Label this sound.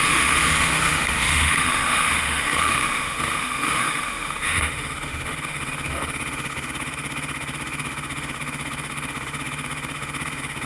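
dirt bike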